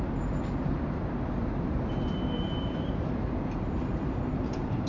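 Steady city street traffic noise, with a single high beep lasting about a second, about two seconds in, and a few sharp clicks near the end.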